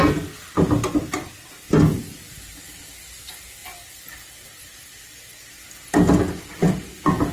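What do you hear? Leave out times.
A metal skimmer scraping and clinking against a steel frying pan as deep-fried onions are lifted out of hot oil, in irregular clatters.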